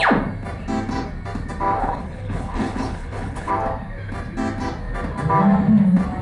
Exhibition OpeningㄝSony PCM D50 + Soundman OKM II
中正區 (Zhongzheng), 台北市 (Taipei City), 中華民國, 29 June 2013, ~21:00